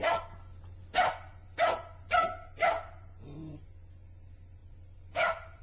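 Border Collie puppy barking: five sharp barks in quick succession, then one more after a pause of about two seconds.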